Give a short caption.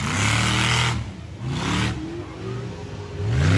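Mud racing vehicle's engine held at high revs.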